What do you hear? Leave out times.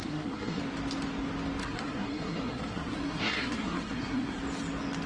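Steady rush of the flood-swollen Lahn pouring over a river weir, with a steady low hum underneath.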